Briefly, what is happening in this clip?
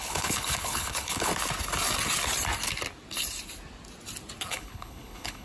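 A kraft paper mailer envelope handled by hand.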